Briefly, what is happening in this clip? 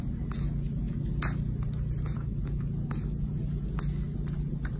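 Baby macaque sucking at a milk bottle, with irregular small clicks and smacks from its mouth on the teat, over a steady low hum.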